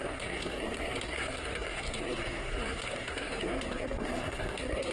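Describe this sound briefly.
Mountain bike rolling fast down a dirt and gravel trail: tyres crunching over loose dirt and small stones, with frequent sharp clicks and rattles from the bike and a steady low rumble of wind on the camera.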